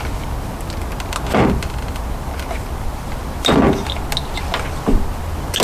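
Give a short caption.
Plastic clicks, knocks and scrapes from the stock headlight housing of a Toyota Land Cruiser 100 as it is worked loose and pulled out of the front of the truck: about six separate sounds spread out.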